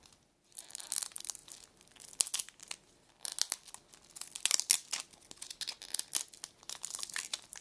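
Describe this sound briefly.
Plastic wrapper film being picked at, torn and peeled off a capsule toy ball, crinkling in irregular bursts.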